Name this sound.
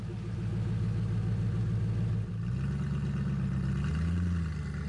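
car engine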